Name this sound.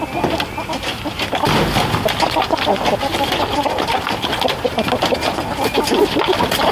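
chicken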